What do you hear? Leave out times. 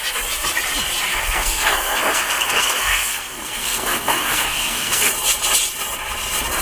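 Compressed air hissing steadily from an air-hose blow nozzle, blasting dirt and rat droppings out of a snowmobile's engine compartment.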